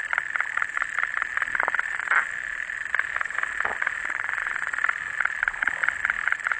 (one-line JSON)
{"title": "Utena, Lithuania, lake underwater", "date": "2018-07-22 18:30:00", "description": "underwater listening in city's lake", "latitude": "55.51", "longitude": "25.60", "altitude": "105", "timezone": "Europe/Vilnius"}